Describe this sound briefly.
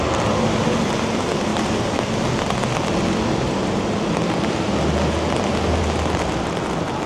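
Steady hiss of rain and wet city traffic.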